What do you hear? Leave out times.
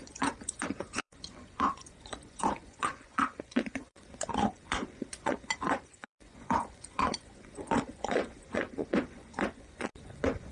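Close-miked ASMR chewing of a sweet treat.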